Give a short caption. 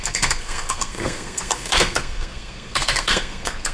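Typing on a computer keyboard: short runs of keystroke clicks with pauses between them.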